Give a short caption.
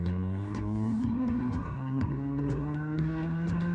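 Honda Civic FN2 Mugen Type R's 2.0-litre four-cylinder engine on a rolling-road power run under load.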